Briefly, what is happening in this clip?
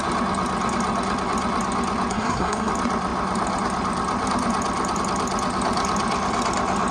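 Juki HZL-009 computerized sewing machine running steadily on its own, stitching a selected decorative design.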